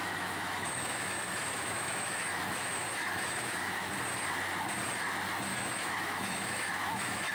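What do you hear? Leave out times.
Truck-mounted borewell drilling rig running steadily while it drills: engine and air compressor drone under the hiss of air blowing rock cuttings up around the drill pipe, with a high whine that cuts in and out several times.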